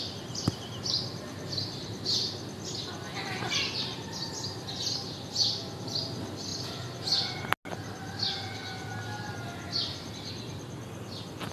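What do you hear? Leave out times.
Birds chirping outdoors.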